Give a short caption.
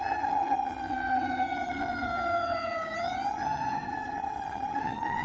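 Fire trucks' Federal Q mechanical siren.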